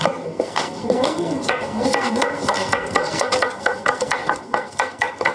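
Two chef's knives rapidly chopping spring onions on a wooden cutting board: a fast, uneven run of sharp knocks, several a second, as the blades strike the board.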